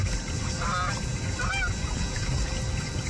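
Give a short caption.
A flock of geese honking as they fly over.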